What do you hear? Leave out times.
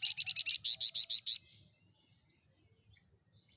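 A caged flamboyan songbird singing repeatedly: about seven short, loud phrases of rapid high trilled notes, with soft twittering between them.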